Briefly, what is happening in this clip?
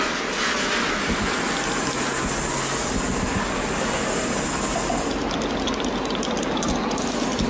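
A continuous rushing, rumbling noise, like a passing train or running water.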